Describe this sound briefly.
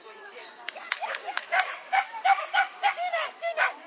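A dog barking.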